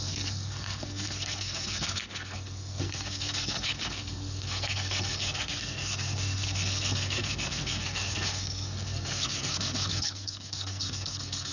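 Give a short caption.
600-grit wet sandpaper rubbed by hand back and forth over a plastic headlight lens: a steady scratchy rasp with a few brief pauses. It is smoothing off the cloudy, UV-weathered surface layer of the lens.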